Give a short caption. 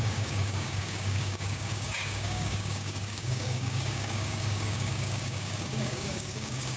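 Fish pieces deep-frying in a large wok of bubbling oil, sizzling steadily, over a steady low mechanical hum.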